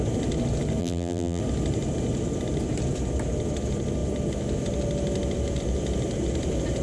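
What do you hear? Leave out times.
Cabin noise inside an Embraer 195 airliner taxiing: a steady rumble of the engines and wheels.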